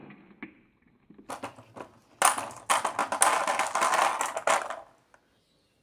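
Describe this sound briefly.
Rubber bouncy balls and glass marbles rolling down a cardboard tube and chute and clattering into a plastic toy dump truck bed: a rolling rumble full of small clicks and knocks, in several stretches that each start and stop abruptly.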